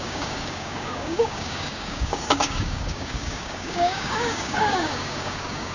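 Wind rumbling on the microphone over the wash of choppy lake water, with a few short distant calls that rise and fall in pitch, and one sharp click about two and a half seconds in.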